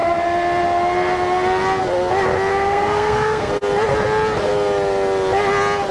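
Kawasaki ZX-10R inline-four engine running at high revs under way on the highway, its note climbing slightly for about four seconds and then easing off a little, with wind rush over the microphone.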